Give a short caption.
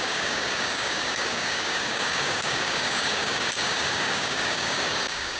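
Wood campfire burning.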